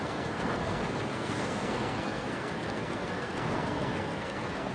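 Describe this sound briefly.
City traffic on a wet street.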